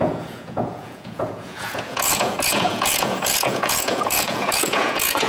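Hand socket ratchet clicking as a bolt is undone on a car's underside. A few separate clicks come first, then a fast, even run of clicks starts about two seconds in.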